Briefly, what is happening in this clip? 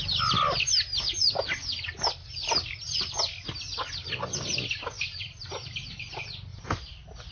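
A batch of young chicks peeping continuously.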